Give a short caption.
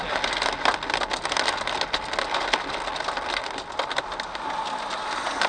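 Hail hitting the roof and windshield of a moving car, a dense run of sharp clicks and knocks over rain and road noise, with a few louder strikes.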